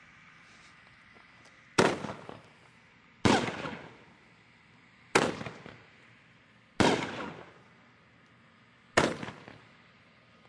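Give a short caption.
'After Midnight' consumer firework cake firing shot after shot.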